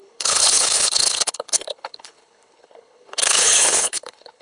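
Cordless drill boring two short pilot holes into a hardwood cutting board: two brief bursts of the motor whining as the bit cuts, one about a second in and one near the end, with a few small clicks between.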